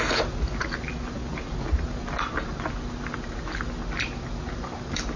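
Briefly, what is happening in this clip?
Close-up chewing of soft red-braised pork belly with the mouth closed: scattered small wet clicks and smacks at an uneven pace.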